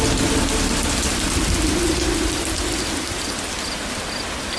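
Steady rain ambience with scattered drop ticks, fading gradually lower. Past the middle, faint high cricket chirps come in, about two a second.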